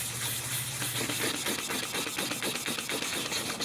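400-grit sandpaper on a hand sanding block rubbing along an O1 tool steel knife blade in quick back-and-forth strokes. A steady low hum runs under it for the first second and a half.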